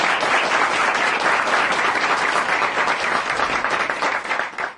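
Audience applauding, steady and loud, cut off suddenly near the end.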